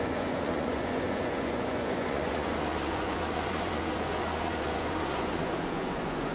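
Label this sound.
diesel locomotive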